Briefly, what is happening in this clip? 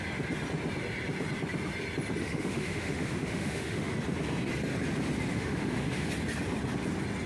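Heavy freight train of loaded gondola wagons rolling past close by: a steady, loud rumble of wheels on the rails with clickety-clack over the rail joints.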